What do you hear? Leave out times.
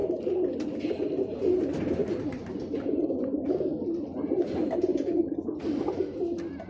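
Many Birmingham Roller pigeons cooing continuously, their coos overlapping into a steady chorus.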